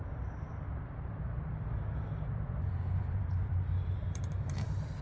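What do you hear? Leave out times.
Steady low rumble of outdoor background noise.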